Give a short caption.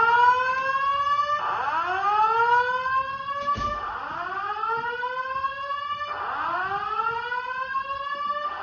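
Simplex voice-evacuation fire alarm speakers sounding a whoop tone.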